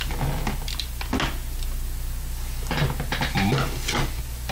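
A few faint, sharp clicks and taps at irregular intervals over a low steady hum.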